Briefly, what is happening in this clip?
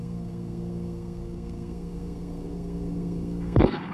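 Military rifles firing at a range.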